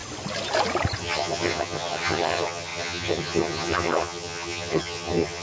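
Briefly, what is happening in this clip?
Small waves lapping and splashing against shoreline rocks, with scattered light clicks and knocks.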